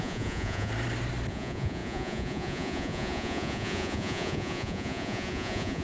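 An engine running steadily with a low droning hum that dips briefly and comes back, over a rushing background noise.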